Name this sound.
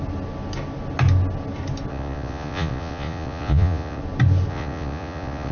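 clicks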